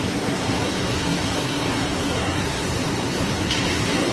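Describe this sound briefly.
São Paulo Metro Line 1 train at the platform, giving a steady rumble and hum.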